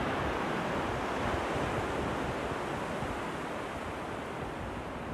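Ocean surf breaking offshore in a steady, continuous rush, with wind rumbling on the microphone underneath.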